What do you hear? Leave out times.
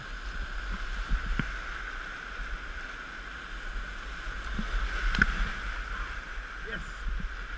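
Floodwater rushing and churning through river rapids around a kayak, with occasional paddle splashes. It is picked up by a GoPro action camera worn by the paddler, so a heavy low rumble runs under it.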